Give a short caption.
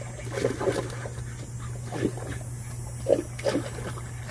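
A Boston terrier playing in a foam-filled kiddie pool, making a string of about eight short grunts and splashes in loose clusters over a steady low hum.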